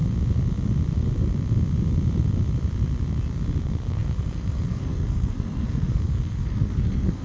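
Wind buffeting the camcorder's built-in microphone: a steady, gusty low rumble.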